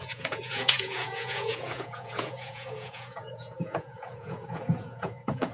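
Scattered clicks and light scraping of plastic parts as the base panel of a washing machine is handled and lifted.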